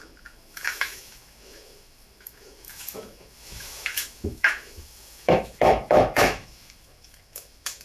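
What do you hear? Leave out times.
Eggs being cracked into a mixing bowl: small shell cracks and clicks.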